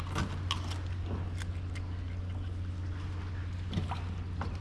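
Soft clicks and rustles of hands handling fishing tackle, over a steady low hum.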